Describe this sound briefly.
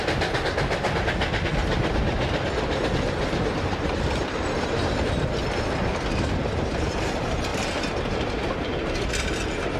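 Narrow-gauge steam train hauled by a Rio Grande K-28 locomotive running steadily, its wheels clicking over the rail joints.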